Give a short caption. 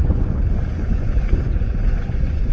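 Scott Voltage 720 mountain bike running fast down a dry, rocky dirt trail: heavy wind rumble on the camera microphone, with tyres on loose dirt and gravel and frequent knocks and rattles from the bike over bumps.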